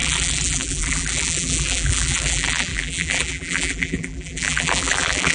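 Plastic cling wrap crinkling and crackling as it is folded and crumpled by hand, with a denser flurry of sharp crackles near the end.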